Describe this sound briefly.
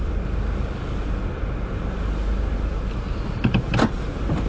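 A car driving in city traffic on wet pavement: a steady low engine and road rumble that swells as the car gets moving and eases again as it slows in traffic.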